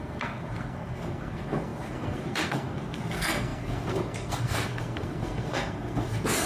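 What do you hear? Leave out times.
Cutlery clattering as it is picked out of a wooden drawer organiser.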